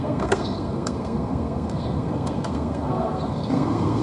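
Outdoor small-town street ambience: a low background murmur with faint voices and a few short bird chirps, with one sharp click about half a second in.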